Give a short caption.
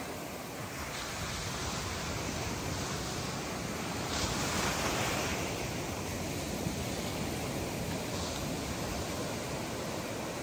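Ocean surf breaking and washing up a beach, swelling and easing in slow surges, with wind on the microphone.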